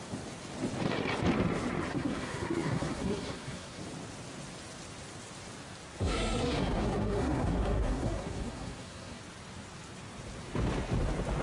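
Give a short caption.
Steady rain falling with rolling thunder.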